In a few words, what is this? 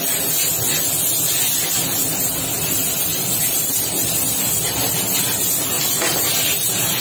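hiss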